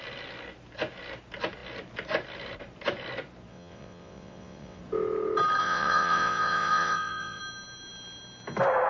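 A telephone ringing for about three seconds, starting about five seconds in, after a run of irregular clicks. Near the end a sudden burst of loud noise follows, like line static.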